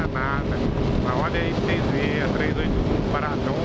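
Wind rushing over the microphone of a motorcycle moving at road speed, with a steady engine hum underneath.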